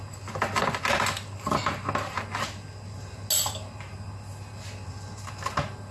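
A pizza-cutter wheel cutting through the crisp, flaky crust of a freshly baked bread on a metal baking tray: a run of crackly clicks and short scrapes for about two seconds, then one sharp scrape near the middle and a single click near the end.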